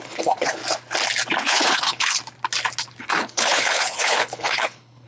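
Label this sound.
packaging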